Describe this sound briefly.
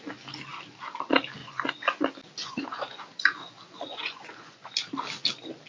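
Close-miked mouth sounds of a man eating rice and curry by hand: chewing and lip-smacking, a steady run of short, irregular wet clicks.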